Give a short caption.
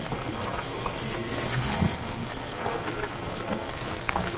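Shallow sea water splashing and sloshing as a rottweiler wades and lunges after fish, over a steady hiss.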